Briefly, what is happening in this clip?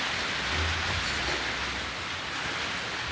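Steady rain: an even hiss with no separate drops or knocks standing out.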